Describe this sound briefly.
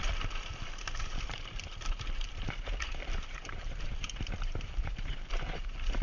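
Mountain bike clattering over a rocky trail: tyres crunching on loose stones and the bike knocking and rattling over bumps, with a steady rumble of wind on the microphone.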